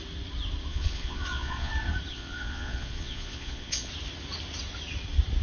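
Birds calling: short falling chirps repeating about once a second, and a few soft clucking calls between about one and two and a half seconds in, over a low rumble. A sharp click comes about three and a half seconds in.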